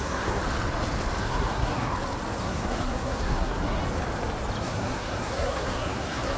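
Steady outdoor city ambience: a low rumble of distant traffic with wind on the microphone.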